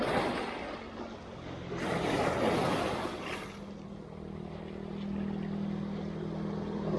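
Small waves washing against shoreline rocks in two surges, then a steady low engine hum, a motorboat's, sets in about four seconds in and carries on.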